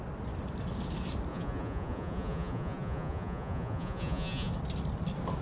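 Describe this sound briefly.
Insect chirping in a quick, even rhythm, with a few brief bouts of light metallic jingling.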